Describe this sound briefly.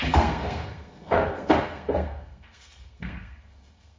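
English pool shot: the cue tip strikes the cue ball, balls click together and the red drops into a pocket.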